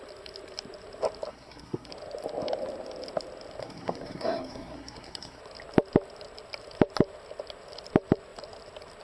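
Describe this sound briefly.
Underwater sound picked up by a snorkeler's camera.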